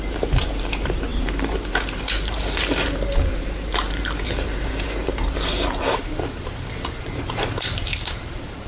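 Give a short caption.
A person eating close to the microphone: chewing and crunchy bites of fried food, with many small wet mouth clicks.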